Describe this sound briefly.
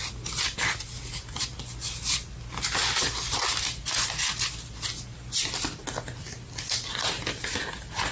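Paper banknotes and a clear plastic binder envelope being handled: soft, irregular rustling and crinkling.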